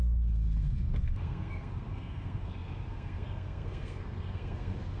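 Car engine and road rumble heard from inside the cabin while driving, steady and deep. About a second in it drops to a quieter low rumble, with a few faint high chirps over it.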